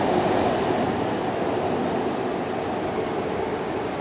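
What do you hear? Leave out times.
Nine-car BART train pulling away from the platform, a steady rumble that slowly fades as the train recedes.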